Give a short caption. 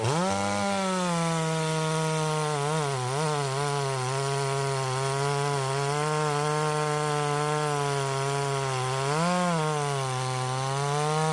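Two-stroke chainsaw running at full throttle through a cut, its engine pitch held steady under load with small wavers as the chain bites.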